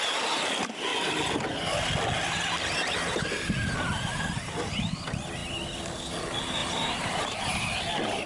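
Radio-controlled UTV trucks launching off the line and racing on dirt: the motors whine, rising and falling in pitch, over a steady hiss of spinning tyres throwing dirt. A sharp thump comes about three and a half seconds in.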